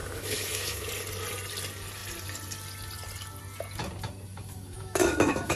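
Kitchen tap running into a sink, with dishes clinking. A louder, half-second burst of splashing and clatter comes a little after five seconds in.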